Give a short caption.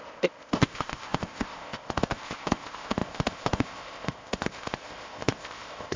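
Kill Shot 500-gram firework cake firing a rapid series of sharp shots and aerial breaks.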